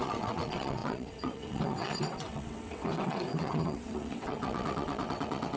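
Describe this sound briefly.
Hydraulic rock breaker on a Doosan 225LCA excavator hammering rock in a rapid, even train of blows.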